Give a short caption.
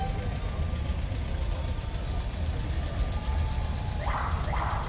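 Vintage Volkswagen Beetles driving past in a street parade, with a steady low rumble of engines and traffic.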